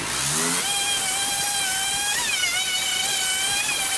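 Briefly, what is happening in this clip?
Electric random-orbit sander sanding excess dried black paint off a wooden cutout. A few light handling clicks come first.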